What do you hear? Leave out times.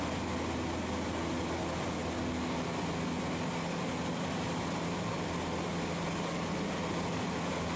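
Cessna 150's four-cylinder Continental O-200 engine and propeller running steadily under climb power after takeoff, heard inside the cabin as a loud, even drone.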